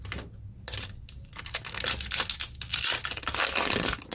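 Foil wrapper of a Pokémon card booster pack being torn open and crinkled by hand: a run of irregular rips and crackles starting about half a second in, loudest a little past the middle.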